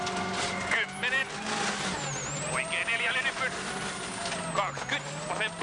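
A World Rally Car's turbocharged engine running hard at high revs on a gravel special stage, heard on board. Its pitch dips twice, around two and a half seconds in and again near the end, then climbs back, with a thin high whistle above the engine.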